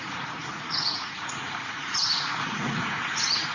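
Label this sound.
bird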